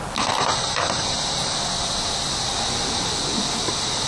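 A quick run of sharp clicks, then two more clicks about half a second later, followed by a steady faint high-pitched whine over hiss.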